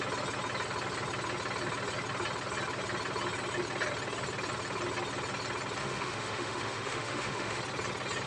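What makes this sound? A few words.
tractor engine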